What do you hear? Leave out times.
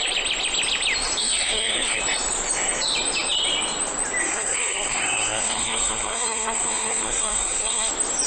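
Several wild songbirds singing and calling with many short chirps and trills.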